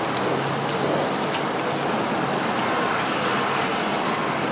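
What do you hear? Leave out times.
Steady hiss of rain.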